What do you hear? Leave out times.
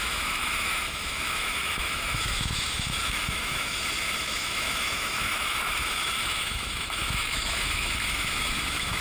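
Steady scraping hiss of sliding downhill over packed, tracked snow, swelling and easing through the run, with wind rumbling on the microphone.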